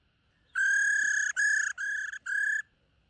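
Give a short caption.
Black-throated laughingthrushes singing.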